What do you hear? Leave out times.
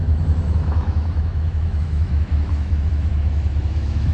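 Steady low vehicle engine rumble.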